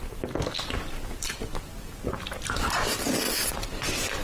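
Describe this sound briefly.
Close-miked mouth sounds of eating soft cream cake: chewing, wet smacks and clicks, with a spoon now and then scooping cake off the foil board.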